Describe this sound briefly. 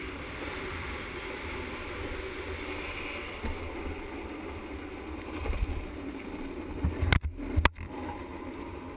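A street luge rolling fast on asphalt, its wheels on the road and the wind rushing over the board-mounted microphone: a steady rushing noise with heavy rumble.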